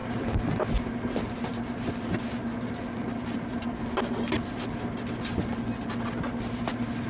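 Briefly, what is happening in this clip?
Scattered light knocks and clinks of jars and small objects being picked up from and set against a metal wood-stove top.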